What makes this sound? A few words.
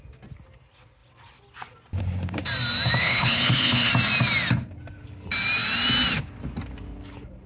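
cordless drill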